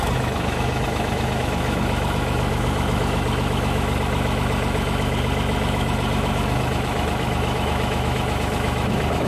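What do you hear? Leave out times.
New Holland TN75 tractor's diesel engine running steadily just after a start, while the front loader is raised.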